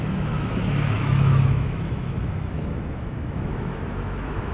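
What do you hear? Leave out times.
City street traffic: cars passing by one after another over a steady background of road noise.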